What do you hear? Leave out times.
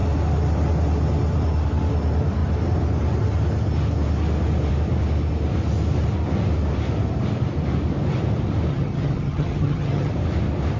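Diesel-hauled passenger train crossing a steel truss bridge.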